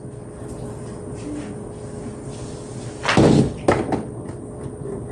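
A single sharp knock about three and a half seconds in, with a smaller one just after, over a faint steady electrical hum: the handling knock of a second load, a heater or fan, being plugged into the inverter during a battery discharge test.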